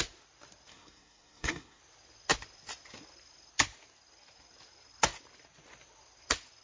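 Wood being chopped by hand: about seven sharp chopping strikes, roughly one every second or so, a few of them lighter. A steady high-pitched trill runs behind them.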